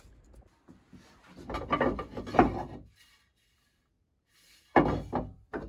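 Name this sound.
wooden handles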